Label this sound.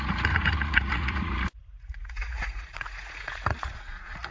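water splash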